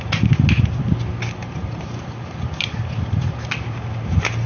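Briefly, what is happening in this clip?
Hard plastic toy parts clicking and rubbing in the hands as red plastic logs are pushed into green plastic clips.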